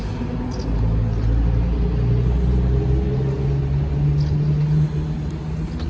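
A vehicle's engine running, a low rumble with a steady hum that climbs slightly in pitch, then drops away about four and a half seconds in.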